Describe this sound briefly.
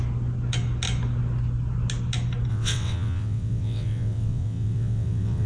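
Sharp, irregular clicks from a caulking gun as its trigger is squeezed to lay a bead of urethane windshield adhesive.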